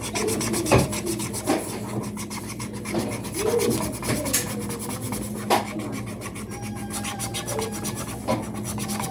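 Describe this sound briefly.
Posca paint marker tip rubbing on paper in many quick back-and-forth colouring strokes, filling in an area.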